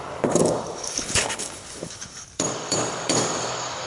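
Hammer blows on a drift driving the old ball bearing out of a Wico X type magneto's bearing housing: about six sharp strikes. The later strikes come quicker and each leaves a thin high metallic ring.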